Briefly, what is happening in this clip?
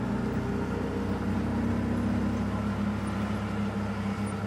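Auto-rickshaw's small engine running while riding in city traffic, heard from inside the open cab, its pitch shifting up and down with the throttle.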